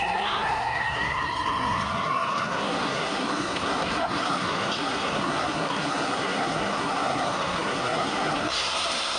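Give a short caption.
Electric-motor disc wood chipper running and chipping logs.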